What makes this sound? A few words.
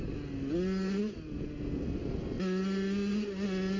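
dirt bike engine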